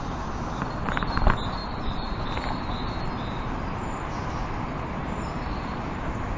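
Outdoor park ambience: a few footsteps on a path about half a second in, then a steady background hiss with faint, high, short bird chirps.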